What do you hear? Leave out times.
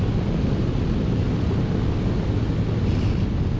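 Wind rushing over the microphone, steady and unbroken, over the low drone of a Honda CBR1100XX Blackbird's inline-four engine cruising at an even speed.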